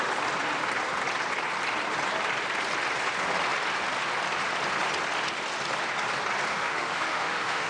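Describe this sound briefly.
Sustained applause from a large crowd of people clapping, steady throughout.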